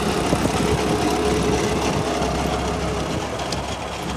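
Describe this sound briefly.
John Deere tractor's diesel engine running steadily under load, pulling a Punni super seeder through tilled soil.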